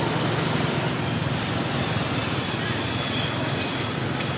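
Steady rumble of road traffic with a low hum. A few short, high-pitched chirps come through in the second half, one of them falling in pitch.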